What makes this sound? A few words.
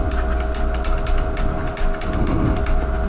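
stylus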